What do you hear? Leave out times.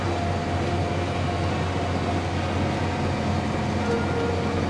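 Tractor engine running steadily, heard inside the closed cab: a constant low hum with faint steady whines above it, while the tractor pulls a chaser bin alongside a combine harvester that is unloading into it.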